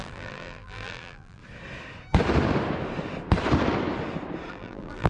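Three shotgun shots, the second about a second after the first and the third nearly two seconds later, each booming and echoing away, fired at geese coming in to land.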